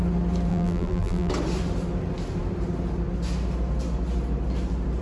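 Steady low drone of a passenger ferry's engines and onboard machinery, with one sharp clack about one and a half seconds in.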